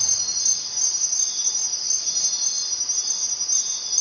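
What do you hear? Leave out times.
Insects trilling in a steady, high-pitched chorus.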